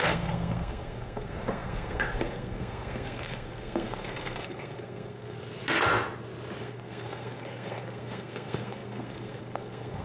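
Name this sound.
footsteps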